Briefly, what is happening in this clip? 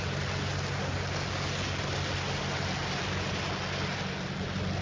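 HO-scale model train running along the layout track with the camera riding on it: a steady rolling rumble with a constant low hum underneath.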